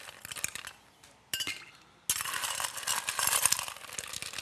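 Ice cubes clinking and rattling into a cocktail glass in two spells, with a quieter pause of about a second between them.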